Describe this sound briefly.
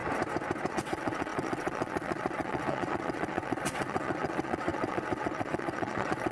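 Vintage stationary engines running steadily with a regular firing beat.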